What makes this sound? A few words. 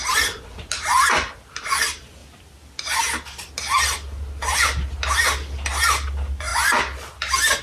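hand file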